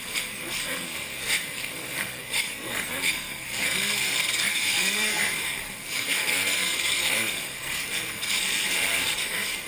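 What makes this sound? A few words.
dirt bike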